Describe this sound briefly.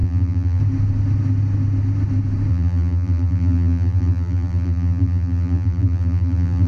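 A Thrush crop-duster's 750 hp Pratt & Whitney turboprop engine and propeller running at a steady cruise, heard from inside the cockpit: a loud, even drone with a strong low hum that does not change.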